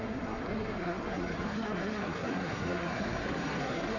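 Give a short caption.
Coach bus's diesel engine running as the bus drives slowly past close by, a steady engine hum with road noise.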